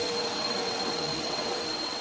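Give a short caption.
Upright vacuum cleaner running steadily as it is pushed over a rug: a steady rush with a high whine on top.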